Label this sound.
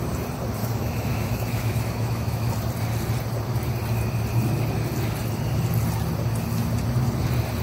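insects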